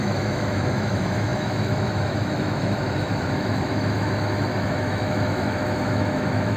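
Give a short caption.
Bizon Z140 combine harvester with a hydrostatic drive, its diesel engine and machinery running steadily with an even low hum.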